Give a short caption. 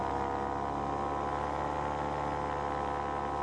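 Paramotor engine and propeller running steadily in flight.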